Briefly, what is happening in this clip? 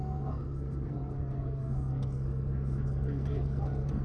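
Toyota EP91 Glanza's engine running steadily while driving, heard from inside the cabin as a constant low hum with road noise. A faint wavering higher tone comes and goes over it.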